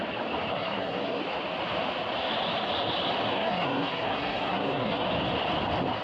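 Passenger hovercraft running on its air cushion: a steady rushing drone from its fans and ducted propellers, a little brighter and higher in the middle.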